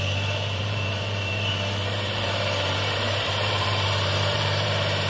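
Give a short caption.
Diesel engine of a three-wheeled sugarcane grab loader running steadily at an even pitch while it works its boom.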